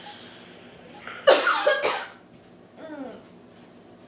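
A girl coughing hard on dry ground cinnamon in her throat during the cinnamon challenge. There is one loud, harsh coughing fit about one and a half seconds in, then a short vocal sound falling in pitch.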